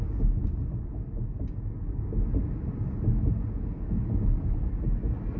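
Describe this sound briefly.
Steady low road and tyre rumble heard inside the cabin of a moving car, with a few brief faint swells.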